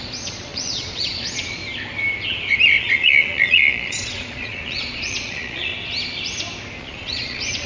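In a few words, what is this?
birds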